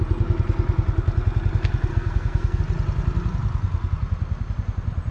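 Motorcycle engine idling, a steady fast, even beat of about ten pulses a second.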